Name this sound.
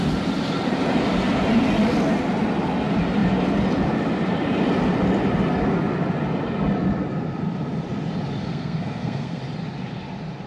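train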